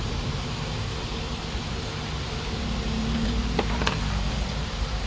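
A coiled braided charging cable and charger block set down on a desk: a pair of light clicks about three and a half seconds in, over a steady background hum.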